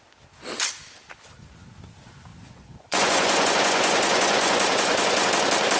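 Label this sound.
rifle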